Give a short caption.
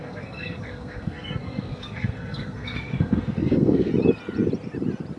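A flock of gulls calling again and again, many short rising and falling cries overlapping.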